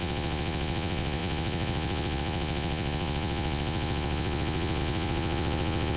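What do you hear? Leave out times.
Mazda KL-DE 2.5-litre V6 on its first start after being fitted.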